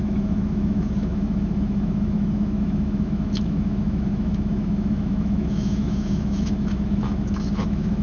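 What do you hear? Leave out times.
Steady low hum of a running vehicle heard from inside the cabin, with scattered faint clicks and rustles over it.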